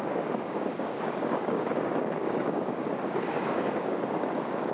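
Steady rushing roar of a jet airliner's engines, mixed with wind on the microphone.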